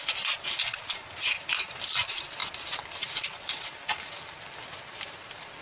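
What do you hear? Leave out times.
Folded paper crackling and crinkling as hands flex and refold a small origami paper puzzle.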